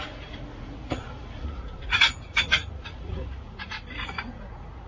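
Awning poles clinking and knocking as the sections are handled and fitted together: a string of sharp clinks, the loudest few close together a little under halfway through.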